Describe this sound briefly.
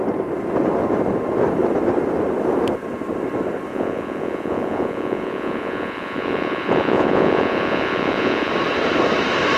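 Heavy jet airliner's engines at takeoff power passing close by.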